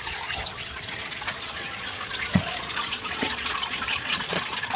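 Water running steadily into a fish pond, with a few faint ticks in the flow.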